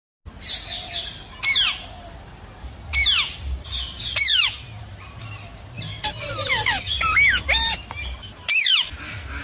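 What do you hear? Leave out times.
Rose-ringed parakeet squawking and screeching.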